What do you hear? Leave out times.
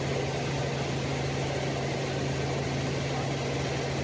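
Light helicopter in flight heard from inside the cabin: a steady drone of engine and rotors with a strong, even low hum.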